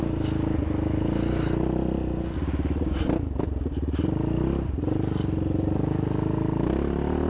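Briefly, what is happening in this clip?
Yamaha Raptor 700 sport quad's single-cylinder four-stroke engine running at fairly steady trail-riding revs, the pitch rising and easing a little with the throttle. Frequent short clatters and knocks from the quad jolting over the rough dirt trail.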